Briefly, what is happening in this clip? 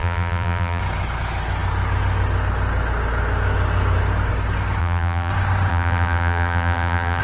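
Diesel engine of a Cat 262 skid steer loader running steadily at a constant speed, heard from inside the cab, with a faint steady whine above the low hum.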